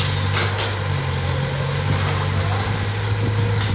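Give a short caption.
Diesel engine of a tracked mini excavator running under load, its pitch stepping up and down as the hydraulics work, with scattered knocks and clatter of brick rubble during demolition.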